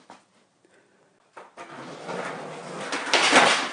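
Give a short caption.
Skateboard wheels rolling on concrete during two long runs, broken by sharp clacks as the board is popped, slides across a low grind rail and lands. There are several separate attempts.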